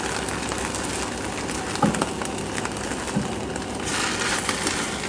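Egg sizzling in a little oil in a nonstick frying pan, a steady hiss that swells a little near the end, with a few light taps of a plastic spatula against the pan.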